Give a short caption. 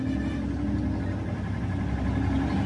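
Steady background noise with a few sharp knocks.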